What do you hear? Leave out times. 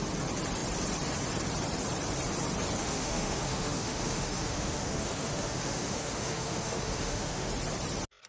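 Heavy rain pouring down.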